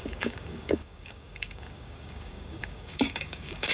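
Plastic clicks of a laptop power cord being connected: a few light clicks in the first second as the mains cord is pushed into the power adapter brick, then two sharp clicks near the end, the second the loudest, as the plug is pushed into a wall socket.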